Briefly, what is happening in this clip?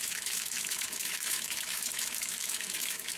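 Plastic bag of raw chicken breast in oil rustling and crinkling as it is kneaded by hand on a plastic cutting board.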